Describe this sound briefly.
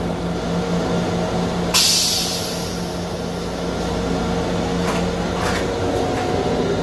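M7 rail car toilet flushing.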